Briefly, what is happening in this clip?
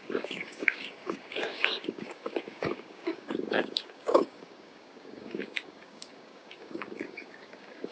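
Cats licking and grooming nursing kittens close up.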